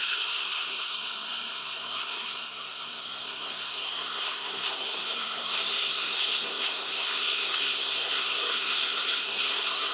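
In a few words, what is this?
car tyres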